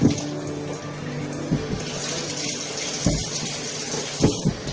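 Kitchen sink sprayer running water over a rusty hand saw blade as it is rinsed, with a steady hiss of spray. A few short low knocks come through it.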